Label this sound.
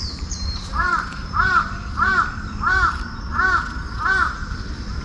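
crow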